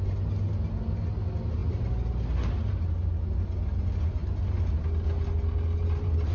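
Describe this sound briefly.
Scania OmniCity N230UD bus's five-cylinder diesel engine and drivetrain heard from inside the passenger saloon while the bus drives along, a deep rumble that swells as it picks up speed.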